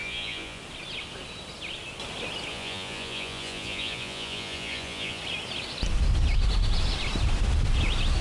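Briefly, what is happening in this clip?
Outdoor nature ambience: many short, high chirps and trills of wildlife repeating throughout.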